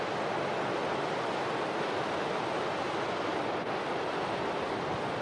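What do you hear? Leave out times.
Continuous rushing roar of a large rockslide, rock and debris pouring down the slope.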